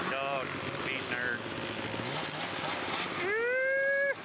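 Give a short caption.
Snowmobile engines running on the ice, the pitch rising now and then as they rev.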